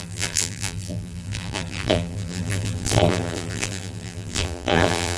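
Camera handling noise: cloth brushing against the microphone, with several sharp clicks and knocks. The loudest knock comes about two-thirds of half a second in. A low steady hum runs underneath.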